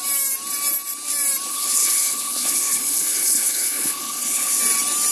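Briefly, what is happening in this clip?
Mini rotary engraving grinder running with a steady high whine as its small burr grinds into a sonokeling wood knife handle, with a scratchy scraping hiss from the cutting.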